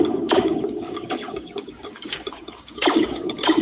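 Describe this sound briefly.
A metal spoon tapping a metal slinky taped to a red plastic cup, each strike ringing through the spring into the cup as a springy, laser-gun-like zap.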